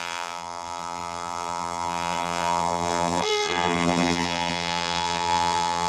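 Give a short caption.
Newag E6ACTab electric locomotive running light past on the track, growing louder as it approaches.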